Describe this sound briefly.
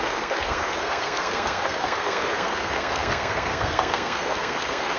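Shallow river running over a stony bed, a steady rushing.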